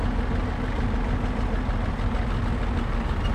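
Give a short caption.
Massey Ferguson 135's 2.5-litre three-cylinder Perkins diesel engine running steadily.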